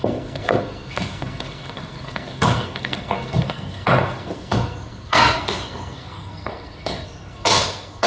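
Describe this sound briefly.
A run of irregular sharp knocks and taps, some with a brief ring: kitchen utensils striking a bowl and sieve.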